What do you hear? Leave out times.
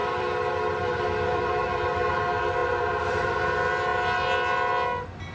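Diesel freight locomotive's fouled multi-chime air horn sounding a series of blasts for a grade crossing.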